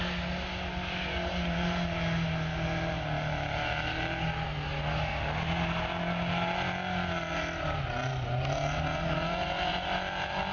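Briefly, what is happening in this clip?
Rally car engine revving hard as the car slides round a loose gravel course.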